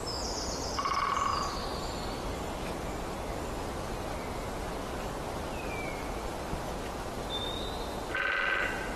Morasko nature reserve, northerneast part - panned woodpeckers
two woodpekcer sitting very high, rapidly knocking their beaks against the tree trunk by turns.